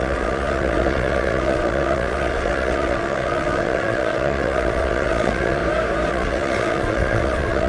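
Robotic lawn mower's electric motors running as it drives across the grass: a steady hum with a higher whine that wavers up and down.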